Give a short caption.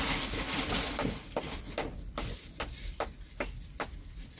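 Plastic shopping bags rustling and crinkling as packaged groceries are taken out and handled.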